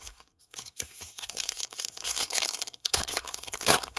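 Trading-card pack wrapper being torn open and crinkled by hand, a dense crackling that starts about a second in and keeps going.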